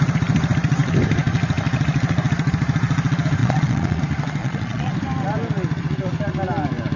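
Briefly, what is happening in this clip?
A small single-cylinder motorcycle engine runs steadily at low speed while the bike tows a wooden hoe through loose field soil.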